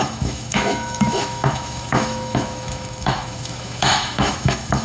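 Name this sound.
wooden spoon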